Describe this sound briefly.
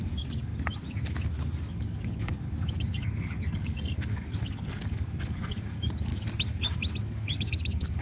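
Birds chirping in quick clusters of short high notes, over a steady low rumble.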